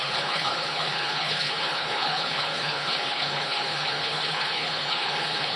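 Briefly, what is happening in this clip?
Cinemeccanica Victoria 5 35 mm film projector and its platter system running: a steady mechanical whirr with a few steady hum tones in it.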